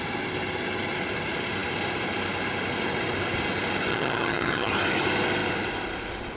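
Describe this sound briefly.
A tractor's diesel engine runs at a steady pitch as it tows a boat on its trailer over sand, growing louder as it comes closer.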